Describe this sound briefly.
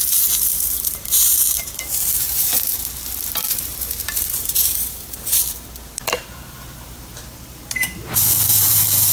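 Corn on the cob frying in oil in a cast-iron skillet: an uneven sizzling and crackling, broken by a few sharp knocks against the pan.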